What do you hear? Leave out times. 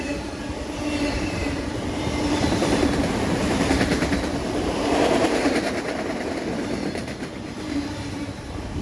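Freight train of autorack cars rolling past at close range: a steady rumble and rattle of wheels on the rails, with a steady low hum and many brief high-pitched wheel squeals.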